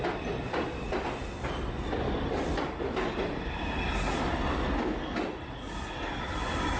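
R142 subway train running along the platform, its wheels clacking over the rail joints in sharp knocks about twice a second. Toward the end the clacking gives way to a steadier rumble with a thin wheel squeal.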